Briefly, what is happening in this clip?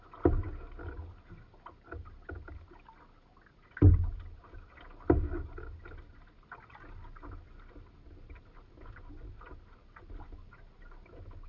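Choppy lake water splashing and lapping against the hull of a small boat such as a canoe or kayak, with several sudden hard thumps at irregular intervals as waves strike the hull.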